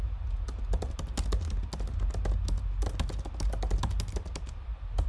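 Typing on a computer keyboard: quick, irregular runs of key clicks that thin out near the end, over a steady low hum.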